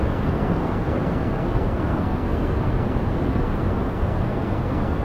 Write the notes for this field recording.
This is a recording in a forrest near to Loncoyén. I used Sennheiser MS microphones (MKH8050 MKH30) and a Sound Devices 633.